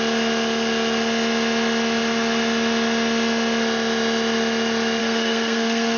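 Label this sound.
linear actuator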